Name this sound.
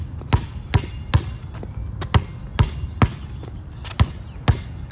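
basketball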